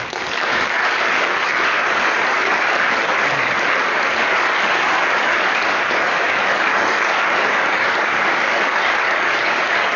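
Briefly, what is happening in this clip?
Audience applauding after a choral performance.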